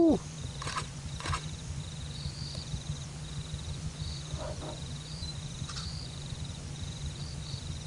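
A short animal call, loud and rising then falling in pitch, at the very start. After it comes a steady low hum with faint, repeated high trills and a couple of soft clicks.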